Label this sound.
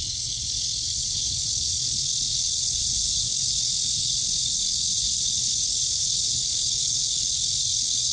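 insects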